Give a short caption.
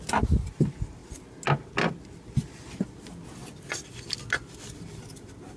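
Scattered sharp clicks and knocks of plastic wiring connectors and small parts being handled at a small-block Chevrolet's HEI distributor as the ignition control module is unplugged and removed.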